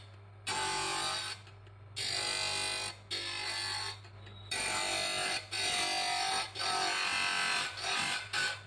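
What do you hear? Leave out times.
Hand lens edger grinding a plastic eyeglass lens.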